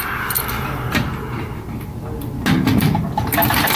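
Keys and a key ring clicking against a sticker vending machine's metal lock and front as the key is fitted. There are a few light clicks, then a louder cluster of clicks and rattles about three seconds in.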